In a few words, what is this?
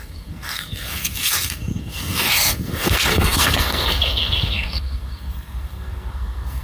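handling noise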